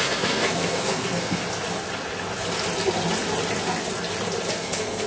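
Pork pieces simmering in a cream sauce in a frying pan on the hob: a steady hiss with faint crackles.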